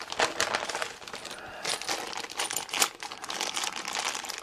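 Small metal kit hardware rattling and clinking inside a clear plastic parts bag as it is handled, with the bag crinkling: a dense, irregular run of light metallic clicks.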